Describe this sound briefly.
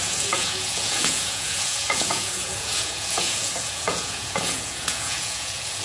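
Chopped tomatoes and browned onions frying with a steady sizzle in a terracotta pan while a wooden spoon stirs them, knocking and scraping against the clay now and then.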